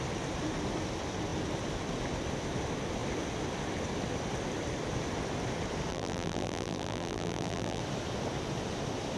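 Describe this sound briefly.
Steady rushing of river water washing against the boulders at the water's edge.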